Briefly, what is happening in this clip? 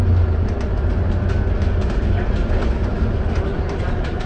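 Bus engine running and tyre noise while the bus drives, heard from inside the saloon at the front, with light ticks and rattles from the bodywork.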